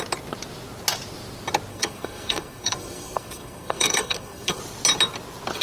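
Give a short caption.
Steel wrenches clicking and clinking against hydraulic hose fittings as they are turned and tightened: irregular sharp metallic clicks, some coming in quick little clusters.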